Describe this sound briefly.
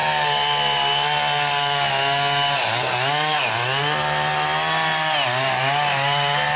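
Two-stroke chainsaw cutting into a standing tree trunk at full throttle.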